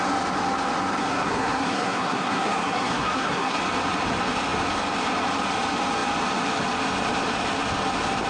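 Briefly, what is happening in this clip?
Small animal-feed pellet production line running.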